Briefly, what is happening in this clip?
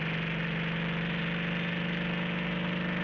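Helicopter engine and rotor running. A rushing whir comes first.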